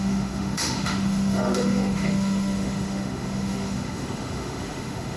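Metal cutlery clinking against a plate and frying pan three times while food is served: about a second in, near two seconds with a brief ring, and near the end. A steady hum runs underneath throughout.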